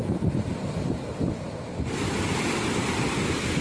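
Sea surf breaking and washing in over the shallows, with wind rumbling on the microphone. About halfway through, the surf hiss turns suddenly brighter and louder.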